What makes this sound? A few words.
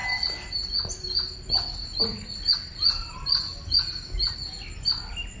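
bird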